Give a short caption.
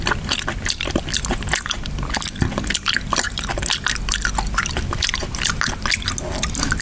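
Close-miked mouth sounds of someone eating mung bean porridge: wet chewing and lip smacks in a dense run of quick clicks.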